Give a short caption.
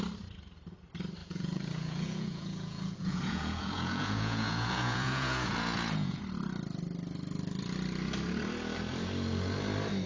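Small dirt bike's engine revving up and down repeatedly as it is ridden, the pitch rising and falling with the throttle.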